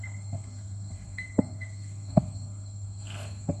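Blue marker writing on a whiteboard: a few short faint squeaks and several light taps of the tip on the board. A steady high-pitched tone and a low hum run underneath.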